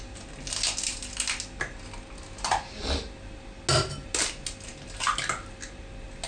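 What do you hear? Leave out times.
Raw eggs being cracked into a drinking glass: a run of irregular sharp taps and clicks of shell against glass and of the glass on the kitchen worktop.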